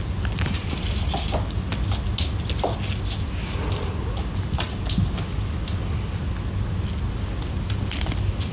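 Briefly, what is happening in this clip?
A kitten's paws and a striped wand toy tapping and clicking on a glass tabletop as it plays: scattered light taps and clinks.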